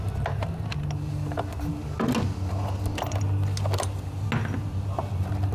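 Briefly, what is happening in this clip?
Sharp clicks and knocks of hard plastic as a car's battery box cover is unclipped and lifted off by hand.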